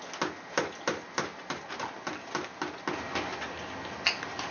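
A quick run of light, irregular clicks and knocks, about three a second, thinning out after about three seconds, with one more near the end.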